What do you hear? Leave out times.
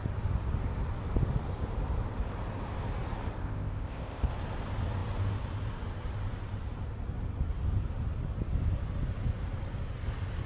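Steady road traffic noise, with a constant low wind rumble on the microphone from moving along the street.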